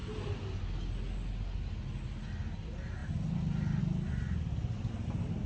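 A motor vehicle engine running with a low rumble that grows louder about three seconds in, with four short, evenly spaced high beeps about 0.6 s apart.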